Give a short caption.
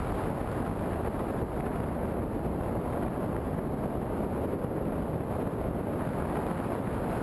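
Loud, steady wind rushing over the microphone, an even roar with no breaks.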